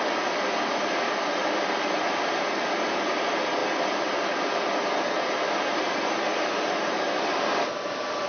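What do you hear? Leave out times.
Handheld gas torch flame burning with a steady rushing hiss, heating a clamped stainless steel spoon red hot to soften it for bending.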